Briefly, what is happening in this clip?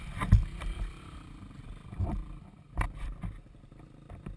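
Knocks and rumbles from a helmet-mounted action camera being handled and buffeted on the microphone, in two loud irregular bursts.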